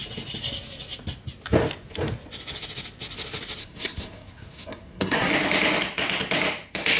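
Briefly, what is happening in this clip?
A hand tool scraping caked dirt and grime off the metal housing of an old Toshiba electric drill, in repeated irregular strokes of varying length.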